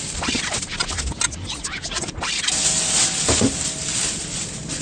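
Tubular metal chair-frame pieces knocking and clinking as they are handled and fitted together, with a plastic wrapping bag rustling. Scattered short knocks, the loudest about three and a half seconds in, and a brief faint metallic ring shortly before it.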